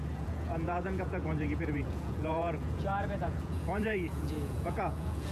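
Several people's voices, including a drawn-out call that rises and falls about four seconds in. Underneath is a steady low hum from the engine of the standing train.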